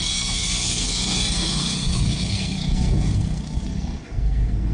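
Car engine and tyre rumble heard from inside the cabin while driving, with a high hiss over it for the first couple of seconds. The rumble briefly drops away a little after four seconds in, then comes back.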